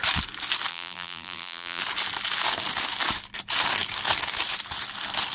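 Clear plastic packaging around a diamond painting notebook kit crinkling as it is handled by hand, a near-constant crackle with a brief pause about three and a half seconds in.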